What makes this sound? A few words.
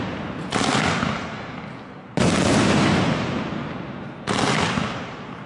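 fireworks cake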